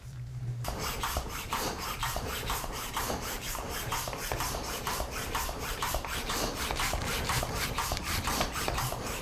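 Hand bicycle pump being worked in quick, even strokes, about four pulses a second, starting about a second in. It is partly inflating a fatbike inner tube so the tyre spreads and seats evenly on the rim.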